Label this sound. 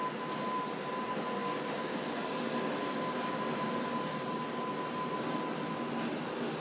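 freight train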